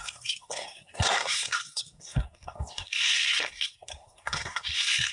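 A hand squeezing and mashing cooked leftover rice in a stainless steel bowl, in irregular bursts, with a few soft knocks.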